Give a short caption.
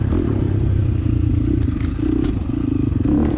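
Dirt bike engine running and revving as it is ridden along a rough trail, its pitch wavering up and down. Sharp knocks and clatters come here and there, about a dozen of them, as the bike goes over the rough ground.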